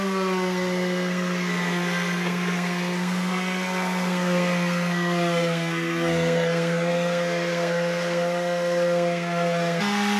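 Corded electric orbital hand sander with 200-grit paper running steadily against a truck's painted steel door sill, its motor holding one steady pitch as it scuffs the paint and takes the rust bubbles down toward bare metal.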